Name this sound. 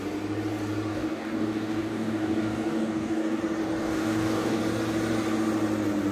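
lawn mower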